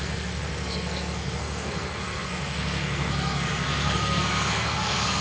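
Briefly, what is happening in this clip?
MÁV class 418 (M41) diesel-hydraulic locomotive approaching from afar with a train: a steady low engine hum.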